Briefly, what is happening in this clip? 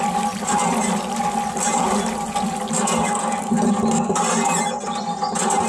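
Stream of water from a small tube splashing onto a toy backhoe loader and wet sand, over a steady hum.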